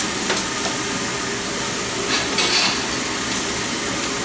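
Fast-food restaurant background noise: a steady hum of kitchen and ventilation with a few faint clinks, and a short, sharper noise about two and a half seconds in.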